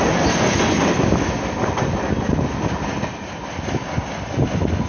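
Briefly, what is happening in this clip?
CN freight train of autorack and covered hopper cars rolling past close by: a steady rumble of steel wheels on rail with a regular clickety-clack of wheels over rail joints and a thin high steady whine.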